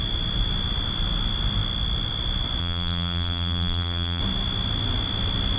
Washington DC, K St NW, Electric power transformer
USA, Virginia, Washington DC, Electric power transformer, Buzz, Road traffic, Binaural